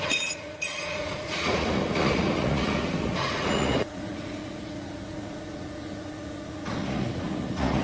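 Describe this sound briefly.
Hydraulic CNC press brake running, its motor and hydraulic pump humming as the ram strokes down to bend a steel plate.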